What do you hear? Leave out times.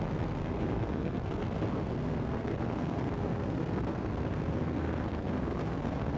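Microlight aircraft in flight: its engine running steadily under heavy wind rush on the microphone.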